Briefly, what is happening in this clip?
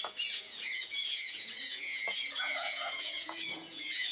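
Many birds chirping and squawking together in a dense, continuous chorus, with scattered short clicks and wing flaps.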